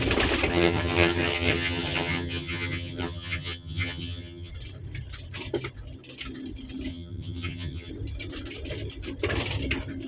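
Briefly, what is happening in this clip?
Car driving along a gravel dirt track, heard from inside the cabin: engine running and tyre noise on the loose stones, with scattered small clicks and knocks.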